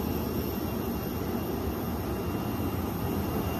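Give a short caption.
Steady jet turbine noise from aircraft on the apron: a loud, even rush with a thin high whine that does not change in level.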